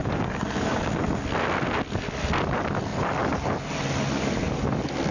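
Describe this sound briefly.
Helicopter hovering low overhead with a load on a long line: steady rotor and engine noise with a thin high whine, and the rotor downdraft buffeting the microphone in gusts.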